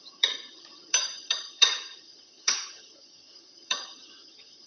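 Metal spoon clinking against a plate while scooping food: six sharp clinks, each with a short ring.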